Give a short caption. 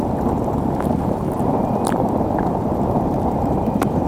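Kayak being paddled: water splashing and lapping at the hull over a steady low rush.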